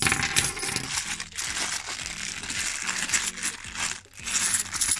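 A handful of bimetallic £2 coins clinking and jingling together in a plastic coin bag as it is handled, a dense run of metallic chinks with some plastic crinkle.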